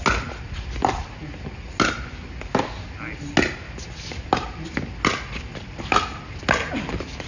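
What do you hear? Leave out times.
Pickleball paddles hitting a plastic pickleball back and forth in a long rally.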